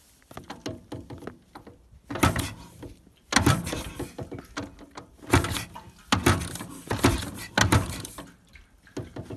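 Kick-starting a 1969 Ural motorcycle's flat-twin engine: about six irregular kicks, each a short rush of noise as the engine turns over, without the engine catching and running.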